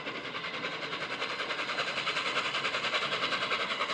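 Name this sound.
steam locomotive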